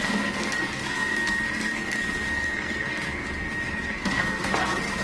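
Thermomix TM6 motor driving the cutter attachment's slicing disc with a steady high whine, as cabbage wedges are pushed down the feeder and cut into thick slices with a light crackle.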